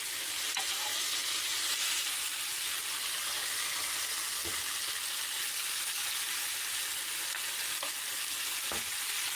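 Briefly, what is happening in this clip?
Chopped cabbage sizzling steadily in an oiled frying pan as it steam-fries, a constant hiss.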